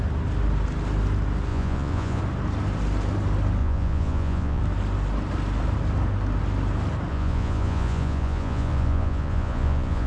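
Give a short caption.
Motorboat engine running steadily with a low hum.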